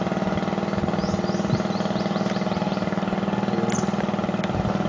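Small motorboat's engine running steadily as it pulls away up the river. About a second in, a bird gives a quick series of short falling chirps.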